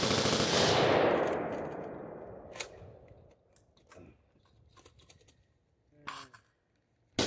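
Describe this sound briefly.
AR-15 semi-automatic rifle bump-fired in three rapid strings of shots that sound like automatic fire.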